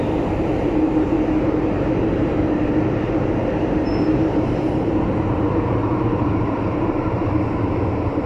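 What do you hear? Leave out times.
MTR Island Line M-Train running through a tunnel, heard from inside the car.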